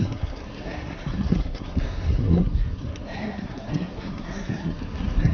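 Wind buffeting the microphone of a camera mounted on a moving bicycle, a low rumble that surges in irregular gusts, over the noise of the bike rolling along a tarmac road.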